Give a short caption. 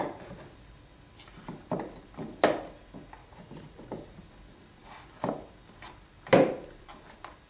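Irregular light clicks, knocks and scrapes of hard plaster rock castings being handled and set against each other, with a few sharper knocks.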